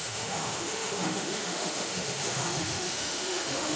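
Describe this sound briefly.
Non-digital (DC-controlled) model railway locomotives running on track.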